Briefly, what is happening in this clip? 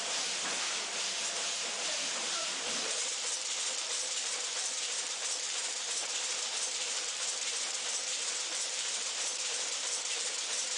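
Power looms weaving woollen cloth: a loud, dense, fast mechanical clatter that runs on without pause.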